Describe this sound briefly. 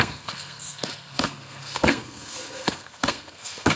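Boxing gloves striking Thai pads in punch combinations.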